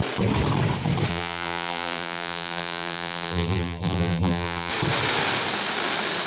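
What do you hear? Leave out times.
Firework fountains and falling glittering stars hissing in a dense, steady rush.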